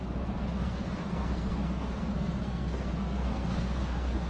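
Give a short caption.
Bass boat's outboard motor running steadily at idle speed, with water washing along the hull and wind on the microphone.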